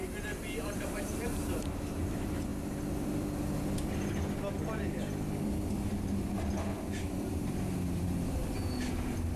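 Inside a moving London double-decker bus: steady engine and road rumble, with the engine's hum shifting in pitch now and then.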